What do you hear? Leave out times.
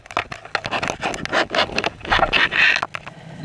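Muffled underwater sound at a crab net on the seabed.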